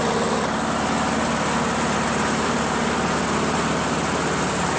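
Honda HRZ216 lawn mower's single-cylinder GCV160 engine running steadily, with its air cleaner off, burning off oil that had flooded the carburetor.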